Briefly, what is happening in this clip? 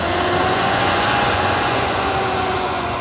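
New Holland T8 tractor's diesel engine running under load as it pulls a ripper bedder through the soil.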